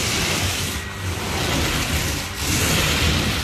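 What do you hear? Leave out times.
Paint roller on an extension pole rolling wet undercoat across a plasterboard ceiling, a rasping noise that swells and fades with each stroke.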